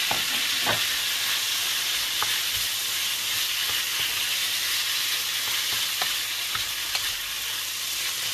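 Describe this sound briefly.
Pork and sliced bitter melon sizzling steadily in a nonstick frying pan while being stirred with a wooden spatula.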